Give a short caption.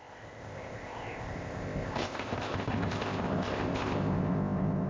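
A high-rise hotel tower collapsing in a controlled implosion.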